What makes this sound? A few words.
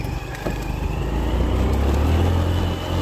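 motorcycle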